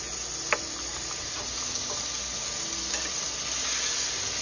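Steak and hamburger patties sizzling steadily on the hot plate of a Power XL Smokeless Grill while the steak is lifted and turned with tongs, with a single sharp click under a second in.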